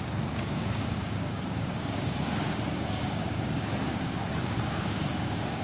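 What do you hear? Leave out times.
Steady outdoor background noise: a low rumble under an even hiss, with no distinct sound standing out.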